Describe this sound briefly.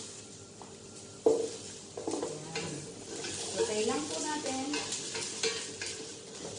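Red onion sautéing in hot olive oil in a stainless steel pot.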